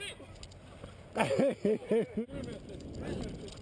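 A man laughing loudly in a quick run of about five "ha"s, followed by a steady rushing noise.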